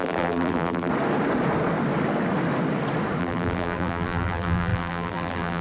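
Storm wind and rain: a loud, steady rush of noise that starts abruptly and eases slightly toward the end.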